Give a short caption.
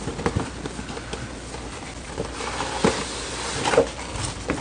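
Cardboard toy box being slit open with a hobby knife and a clear plastic clamshell tray slid out: scattered clicks, scrapes and crinkles of card and plastic.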